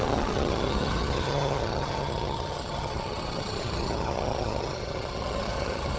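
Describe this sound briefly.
BMW G 310 GS's 313 cc single-cylinder engine pulling away and riding.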